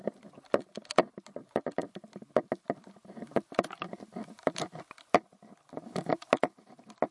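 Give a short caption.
Underwater sound picked up by a camera in a waterproof housing as it sinks on a fishing line: a muffled water rumble with frequent sharp clicks and knocks and a steady low hum underneath.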